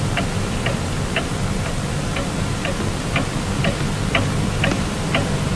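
A clock ticking faintly and evenly, about two ticks a second.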